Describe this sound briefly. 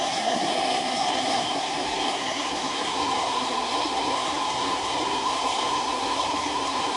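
A computer whirring with a loud whine that the owner puts down to a hard drive fault.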